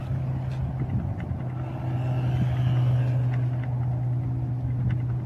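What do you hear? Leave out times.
Electric drive motor and three-blade propeller of a radio-controlled model boat under throttle.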